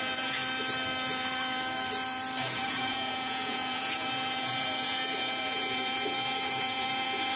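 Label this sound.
water pump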